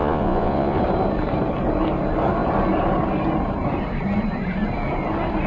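1/10-scale RC crawler's 540 brushed motor and geared drivetrain running steadily under load as it climbs a rock slab.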